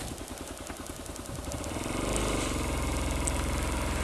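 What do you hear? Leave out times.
Hero XPulse motorcycle's single-cylinder engine running on the ride.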